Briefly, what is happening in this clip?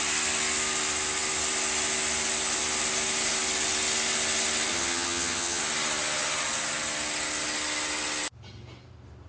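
Hammer drill boring anchor-stud holes into a concrete floor, running steadily under load.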